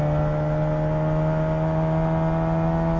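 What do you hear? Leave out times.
A 125 cc two-cylinder chopper engine pulling hard in one gear, its pitch climbing slowly and steadily as it revs freely. It is a loud drone, heard from the rider's seat.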